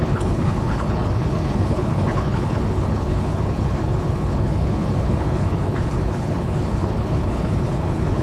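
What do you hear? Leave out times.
Steady rush of wind blowing past a semi-truck's cab at highway speed, over the low drone of the truck's engine and tyres on the road.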